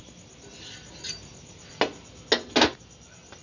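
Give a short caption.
A metal utensil clinking against an iron tawa as a toasted bread slice is lifted off it.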